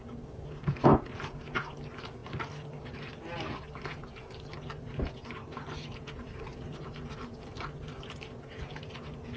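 A gloved hand mixing raw chicken pieces with a wet green herb sauce in a glass bowl, making a string of small squelches and clicks. There is one sharp knock about half a second in and a smaller one about four and a half seconds in.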